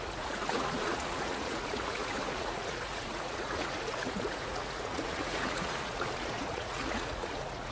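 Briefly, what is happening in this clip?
Sea water sloshing and splashing in a continuous wash, with small irregular swells and no breaks.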